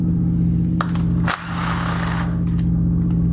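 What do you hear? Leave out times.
Handheld power tool running steadily while spinning out 10 mm transmission valve body bolts.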